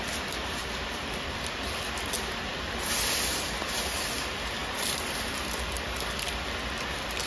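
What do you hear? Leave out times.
Soft rustling and pattering of loose potting soil being pushed and pressed by hand into a plastic nursery pot, over a steady background hiss and hum.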